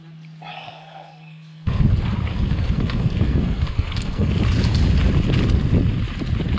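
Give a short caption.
Mountain bike rolling over loose gravel: tyres crunching with many small rattling clicks from the bike.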